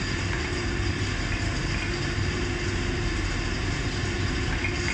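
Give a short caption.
Steady mechanical background noise, an even hiss with a faint steady hum under it, like a running fan or machinery in a workshop.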